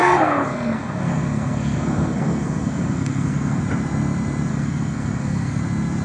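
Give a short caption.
Drift car engines revving hard, the pitch swinging up and down over and over as the throttle is worked through slides, with tyres squealing and skidding.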